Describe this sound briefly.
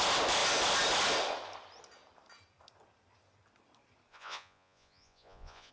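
AR-style carbine firing a rapid string of shots so loud that they merge and clip.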